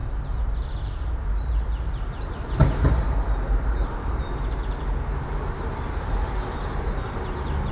all the mornings of the ... - apr 9 2013 tue